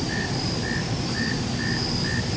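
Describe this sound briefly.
Insect chorus.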